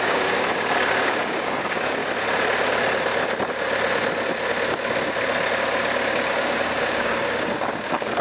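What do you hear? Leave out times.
Bobcat 751 skid steer's diesel engine running steadily.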